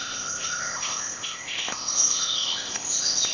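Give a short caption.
Tropical forest ambience: a steady high insect drone under many short bird chirps and calls.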